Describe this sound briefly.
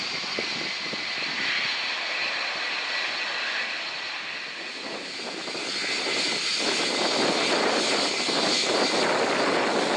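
Jet airliner engines of a British Airways Boeing 777 landing.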